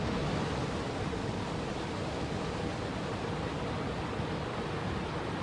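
Rushing water from a small waterfall spilling over boulders into a flowing river: a steady, even rush.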